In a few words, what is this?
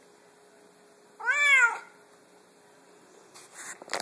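cat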